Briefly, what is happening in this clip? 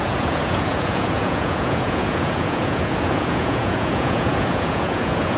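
Snowmelt waterfall plunging down a sandstone cliff: a steady, full rush of falling water and spray.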